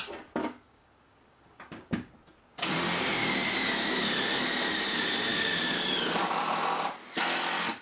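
A cordless drill runs hard in one long steady burst of about three and a half seconds, its whine sagging a little near the end, then runs again briefly. A few sharp knocks of handling come before it.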